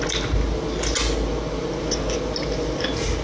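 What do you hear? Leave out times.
Close-miked eating mouth sounds.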